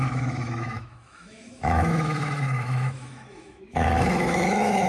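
Pet dog growling in three long rumbles, each a second or more, with short pauses between. It is a warning growl over her food packet as her owner asks her to hand it over: growling, not biting.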